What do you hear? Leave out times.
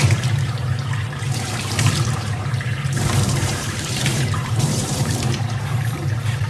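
Tap water running from a faucet into a stainless steel sink, splashing unevenly as a baby chimpanzee bats at the stream with its hands.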